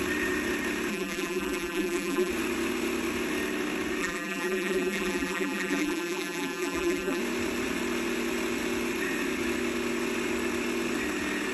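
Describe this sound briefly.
Russell Hobbs Nutri Boost personal blender's motor running steadily, blending a berry smoothie.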